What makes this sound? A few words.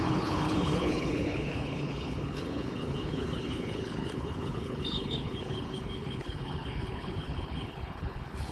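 truck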